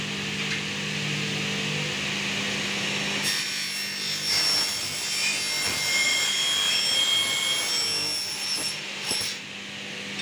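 Power saw cutting through an aluminium window profile, starting about three and a half seconds in and lasting about six seconds. It is a loud rasping cut with high ringing whines from the blade, over a steady low hum that is heard alone before and after the cut.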